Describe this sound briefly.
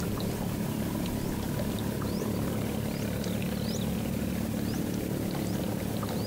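A distant engine hums steadily and low.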